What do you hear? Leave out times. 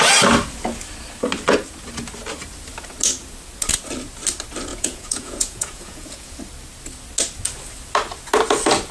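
Hand-handling noises on a plywood router-table frame: irregular knocks, taps and rubbing of wood and plastic parts.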